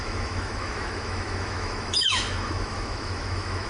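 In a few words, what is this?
northern flicker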